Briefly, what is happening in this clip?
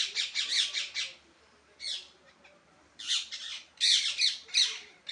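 Parakeets screeching in repeated bouts of rapid, shrill calls with short pauses between them.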